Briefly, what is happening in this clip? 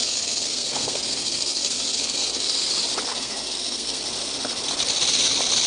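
Western diamondback rattlesnake shaking its tail rattle.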